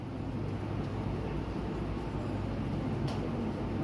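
Steady background noise of a large hall, with a constant low hum and a single click about three seconds in.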